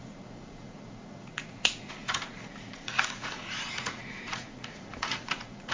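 Plastic Tombow marker pens clicking and clattering as they are sorted through, a scatter of sharp clicks beginning about one and a half seconds in, over a steady low hum.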